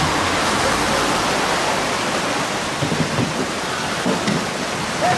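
Steady rushing hiss of rain and flowing river water, with a few dull low thumps in the second half.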